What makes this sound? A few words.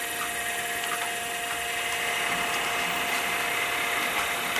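model train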